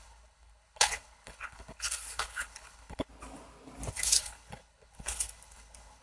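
Scattered small clicks, taps and rustles of small packaging being handled. There is a slightly longer rustle about four seconds in.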